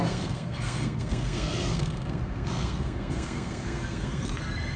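A metal door being opened by its lever handle: a clack with a creak falling in pitch just after the start, then shuffling movement, and a rising squeak near the end.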